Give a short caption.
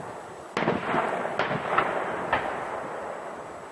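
Aerial firework shells bursting in volleys.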